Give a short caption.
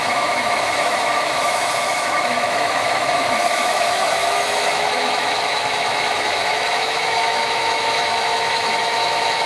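Warco Super Mini Lathe with a brushless motor running, spinning metal stock in its three-jaw chuck during a turning cut.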